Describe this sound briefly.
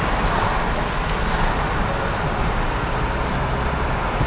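Car engine and road noise heard from inside the cabin while driving at steady speed, a low hum that shifts a little in pitch as the car speeds up and slows.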